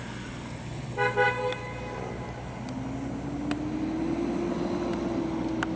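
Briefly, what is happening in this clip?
BMW E60 M5 driving past, the sound swelling and fading.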